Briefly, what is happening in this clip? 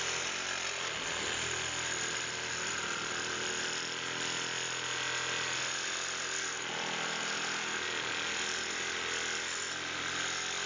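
Handheld power tool running steadily while cutting at the base of a wood wall: a constant motor drone with a rough cutting noise over it.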